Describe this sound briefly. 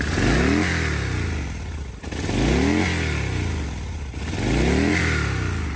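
1996 Kawasaki Vulcan 1500 Classic's stock water-cooled V-twin idling.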